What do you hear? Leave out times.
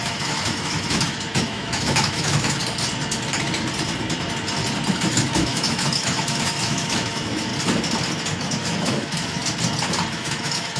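Large K'nex ball machine running: many plastic balls clicking and rattling along K'nex tracks and lifts in a continuous clatter, over the steady hum of the lift motors.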